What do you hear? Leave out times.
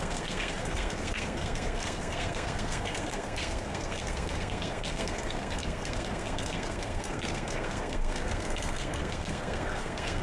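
Steady rain falling during a thunderstorm, with many sharp ticks of nearby drops hitting close surfaces.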